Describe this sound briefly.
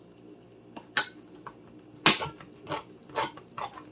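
Handheld manual can opener cutting around the lid of a metal can, clicking with each turn of its key.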